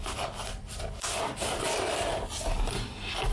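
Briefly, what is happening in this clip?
Cardboard box handled by hands, its flaps folded and pressed: faint, irregular rubbing and scraping of cardboard with short rustles.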